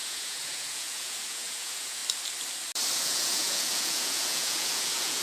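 Steady rush of water from a waterfall and stream, with a sudden break about two and a half seconds in, after which it is a little louder.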